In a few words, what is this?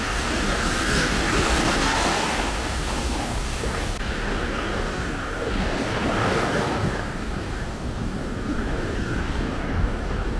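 ocean waves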